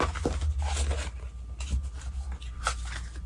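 Oversized tarot cards being handled and shuffled by hand: scattered soft snaps and short rustles of card stock at an irregular pace.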